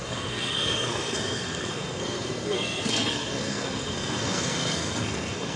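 Busy street traffic noise: a steady wash of motorbike and scooter engines and road noise, with brief high-pitched tones about a second in and again around three seconds.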